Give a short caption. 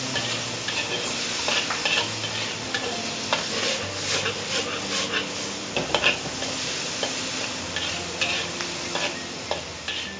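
Metal spatula stir-frying vegetables in a hot wok: a steady oil sizzle with frequent, irregular scrapes and clinks of the spatula against the wok.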